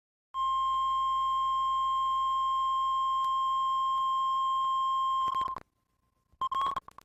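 Videotape line-up tone playing over colour bars: a loud, steady single 1 kHz beep that starts just under half a second in and cuts off abruptly about five seconds later. A brief blip of the tone with clicks follows about a second after.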